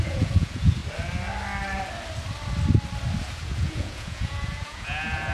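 A flock of sheep and goats bleating: several wavering bleats, the loudest one near the end, over a low, uneven rumble.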